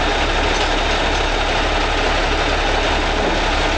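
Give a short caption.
Diesel engine of a heavy rotator tow truck idling steadily, a deep even rumble, with a few light clicks.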